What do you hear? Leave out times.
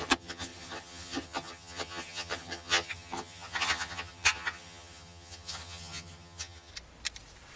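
Hard plastic center console trim of a 2003–2007 Honda Accord clicking and rattling as a screwdriver pries at the storage pocket. Irregular sharp clicks and small taps come in bursts, with quieter gaps between them.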